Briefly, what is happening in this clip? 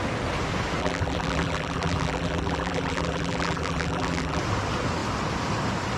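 Small creek waterfall rushing over rocks: a steady, even wash of water noise.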